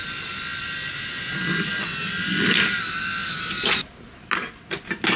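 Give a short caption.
Battery-powered wooden-railway toy train running along wooden track, its small electric motor whining steadily, with a few soft knocks over the rail joints.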